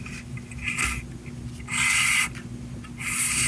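Wildfire beading thread being drawn through a row of glass beads on a bead loom: three short, soft hisses, the middle one the longest, about a second apart.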